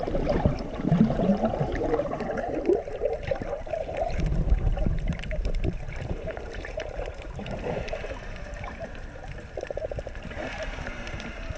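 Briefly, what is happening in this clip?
Underwater sound picked up by a camera below the surface: a steady muffled wash of water with many small crackles and clicks, and low rumbling swells.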